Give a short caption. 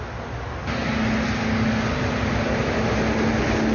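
Engine of a timber truck loaded with wood, a steady drone that grows louder as it draws nearer.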